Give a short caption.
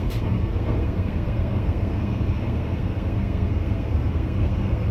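Steady running rumble of an NS VIRM double-deck electric train, heard from inside the driver's cab.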